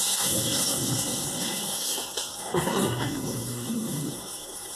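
A steady low hum of held tones, with a few sharp clinks of kitchen utensils or dishes about two to three seconds in.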